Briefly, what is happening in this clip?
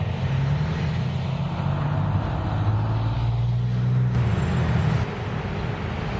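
Diesel city buses and street traffic driving past: a steady engine drone over road noise.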